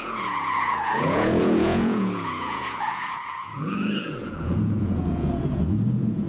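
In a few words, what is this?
car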